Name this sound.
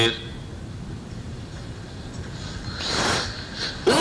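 human sneeze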